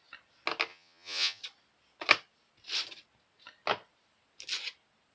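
Hard cast epoxy resin pieces being picked up, stacked and set down on a tabletop: about a dozen short, irregular clacks and scrapes of resin on resin and on the table.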